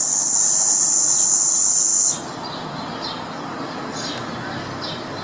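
Cicada singing a loud, steady, high-pitched buzz that cuts off suddenly about one and a half seconds in. After it, faint short falling chirps repeat about once a second.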